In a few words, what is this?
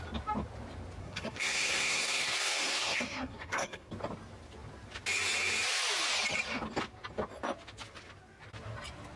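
angle grinder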